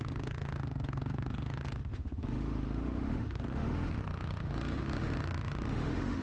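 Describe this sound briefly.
ATV engine running under the rider while driving through snow, its pitch rising and falling as the throttle opens and eases off.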